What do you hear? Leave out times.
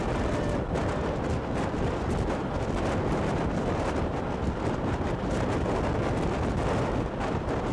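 Wind buffeting a microphone held out of the window of a moving passenger train, over the steady running noise of the train on the rails.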